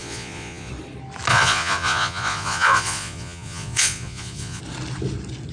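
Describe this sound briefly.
Handling noises from a small metal charger dock and an Apple Watch.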